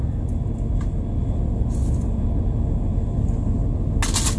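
Steady low rumble inside a parked car's cabin, with a few faint clicks as small pieces of jewelry are handled and a short rustle about four seconds in.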